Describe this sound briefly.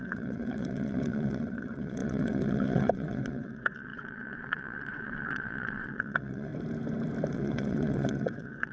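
Underwater ambience picked up by a GoPro camera while snorkeling over a reef.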